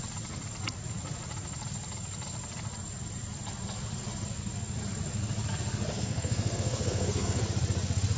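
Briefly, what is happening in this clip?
Forest ambience.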